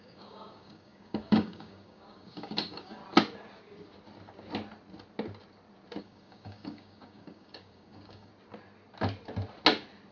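Rummaging in a kitchen wall cabinet: containers on the shelf and the cupboard knocking and clicking in scattered taps, with the loudest knocks near the end.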